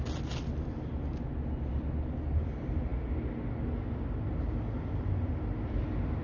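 Plastic bag crinkling briefly near the start as a metal floor flange is unwrapped, over a steady low rumble.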